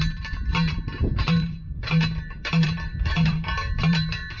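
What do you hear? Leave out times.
A steel T-post being driven into the ground with a manual post driver.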